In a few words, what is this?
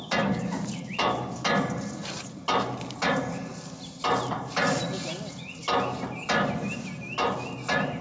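ferry hauling gear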